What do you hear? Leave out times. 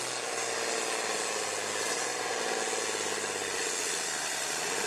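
Farm tractor engine working hard under load as it pulls a weight-transfer sled down a tractor-pull track.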